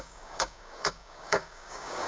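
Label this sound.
wood striking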